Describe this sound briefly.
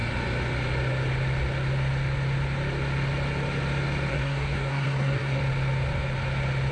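Conway EMC 529 e-mountain bike's motor humming steadily as it drives the bike.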